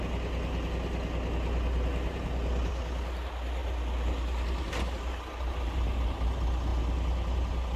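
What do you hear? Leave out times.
Loud heavy diesel engine of earthmoving machinery running continuously with a deep rumble.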